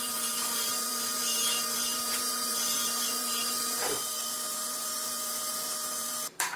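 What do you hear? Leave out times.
A fine-toothed Japanese pull saw cuts into wood in several rasping strokes.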